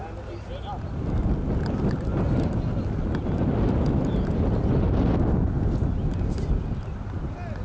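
Wind rumbling on the camera microphone, swelling into a stronger gust a little past the middle, with faint shouts of footballers in the background.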